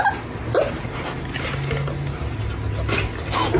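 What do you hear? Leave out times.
Five-week-old American bully puppy whimpering.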